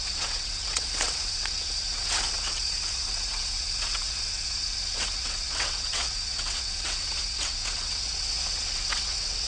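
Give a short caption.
Forest insects droning steadily in one high, even tone, with dry leaf litter and sticks crackling underfoot and in the hands.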